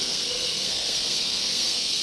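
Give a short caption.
Steady, high-pitched hiss of an insect chorus, unbroken throughout.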